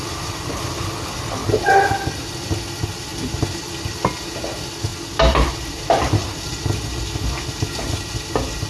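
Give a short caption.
A wooden spatula stirring in a frying pan on the stove, with scattered knocks, scrapes and a few light metal clinks.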